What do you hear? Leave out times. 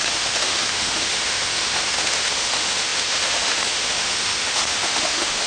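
Steady rain falling, an even hiss with scattered single drops ticking.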